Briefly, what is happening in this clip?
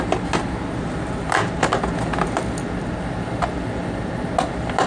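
Irregular sharp plastic clicks and taps: the Toshiba Satellite S55D's bottom access cover being pressed into place and screwed down with a small screwdriver.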